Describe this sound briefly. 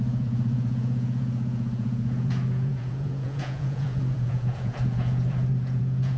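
A motor vehicle engine running steadily, a loud low hum that holds one pitch throughout.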